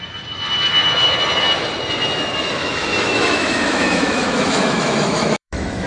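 Airbus A380 jet engines close by on the runway: a loud rush with a high whine that falls slowly in pitch. It swells during the first second and cuts off suddenly near the end.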